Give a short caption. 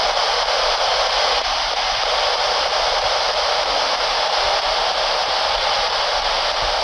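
P-SB11 spirit box hissing with steady radio static as it sweeps through radio frequencies.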